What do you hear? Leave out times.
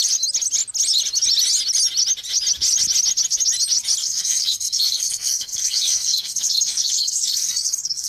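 Sunbirds chirping and twittering in a dense, unbroken stream of rapid high, thin notes, played as a lure call (suara pikat) for sunbirds.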